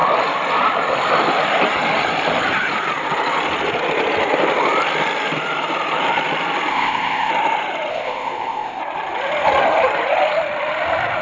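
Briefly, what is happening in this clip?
Brushless outrunner electric motor (Turnigy G32, 530 kV) of a homemade RC tracked vehicle running under load through mud, a whine that rises and falls with the throttle.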